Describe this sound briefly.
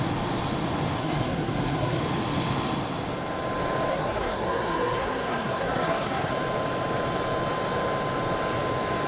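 Embraer Praetor 600's two Honeywell HTF7500E turbofan engines running on the ground: a steady, loud jet rush with a constant high whine.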